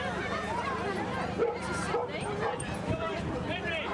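Dog yipping and barking in short, excited calls, over crowd chatter.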